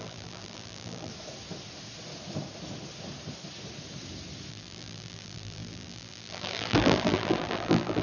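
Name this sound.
thunderstorm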